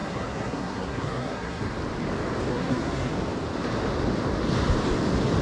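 Ocean surf breaking and washing up a sandy beach: a steady rush of waves that grows a little louder past the middle.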